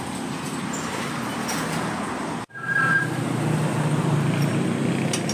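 Steady motor-vehicle engine noise with a low hum. The sound drops out for an instant about two seconds in, and the hum is louder after it.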